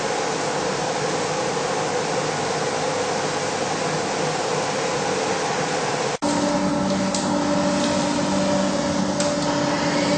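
Steady mechanical drone with a low hum. About two-thirds of the way through it cuts abruptly to a slightly louder steady drone with several clear humming tones.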